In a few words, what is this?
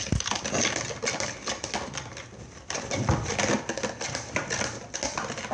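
whisk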